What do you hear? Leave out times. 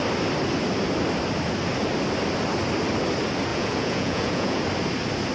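Steady, loud wind rushing over the microphone of a Bajaj Pulsar 150 motorcycle held at its top speed of about 100 to 110 km/h, drowning out most of the engine.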